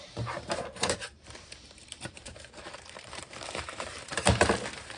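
Packaging rustling and crinkling as a package is opened by hand, with irregular crackles and clicks and a louder knock about four and a half seconds in.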